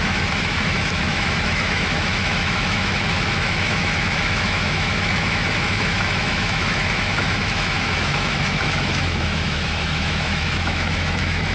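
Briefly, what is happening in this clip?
Cabin drone of a Tecnam P2002 Sierra's Rotax 912 flat-four engine and propeller, with airflow noise, on approach in the landing pattern.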